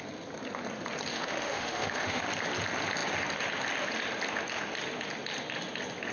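Audience applauding, a dense patter of many hands clapping that builds about a second in and tapers off near the end.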